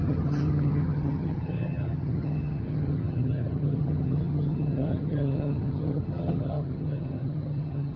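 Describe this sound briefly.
Indistinct men's voices in a small room over a loud, steady low rumble.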